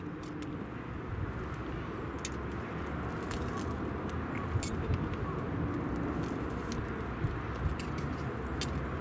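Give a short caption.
Metal tongs, a wire grill grate and a cooking pot clinking over a crackling wood fire.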